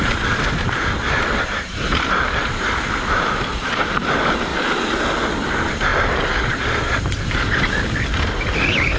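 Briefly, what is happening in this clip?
Wind buffeting the microphone and mountain bike tyres rolling fast over a dirt trail, with many short knocks and rattles from the bike over bumps and jumps.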